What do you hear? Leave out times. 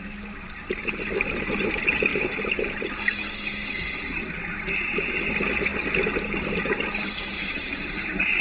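Scuba diver breathing through a Mares MR42 Abyss regulator, heard through an underwater camera housing.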